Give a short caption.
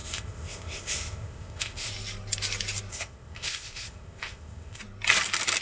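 Baking parchment paper crinkling and rustling as it is handled, in a run of short crackles.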